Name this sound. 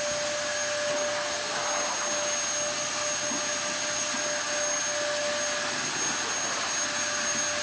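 vacuum cleaner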